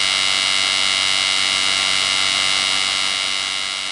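A loud, steady, high-pitched buzzing drone that fades out near the end.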